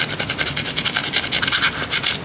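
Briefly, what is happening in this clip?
Pointed metal tip of small scissors scraping pressed eyeshadow out of a plastic compact palette.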